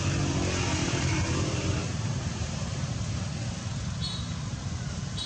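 Steady low rumble of background noise, with two brief high squeaks or chirps near the end.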